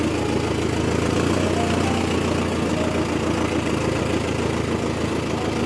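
Mahindra Arjun Novo 605 DI tractor's four-cylinder diesel engine running steadily under light load as the tractor is driven slowly over a dirt track, heard from the driver's seat.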